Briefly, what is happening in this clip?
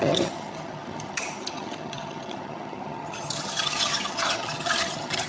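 A peach drink being poured from a plastic bottle into a glass jar over ice.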